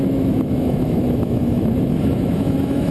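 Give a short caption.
Kawasaki Z750's inline-four engine at a steady cruise from the rider's seat.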